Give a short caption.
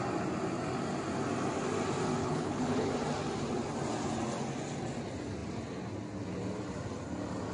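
A pack of pure/factory stock race cars racing on a dirt oval: a loud, continuous mix of engines at racing speed.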